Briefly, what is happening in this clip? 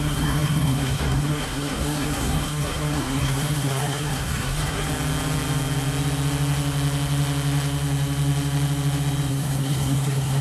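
Tarot 680 Pro hexacopter's six brushless motors and propellers humming steadily in flight, heard close from on board.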